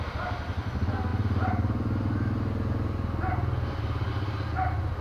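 Steady low hum of an idling engine, with four short bird notes spaced out over it.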